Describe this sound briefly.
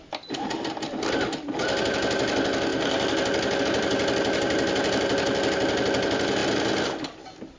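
Electric sewing machine running a zigzag stitch, its needle going rapidly and evenly.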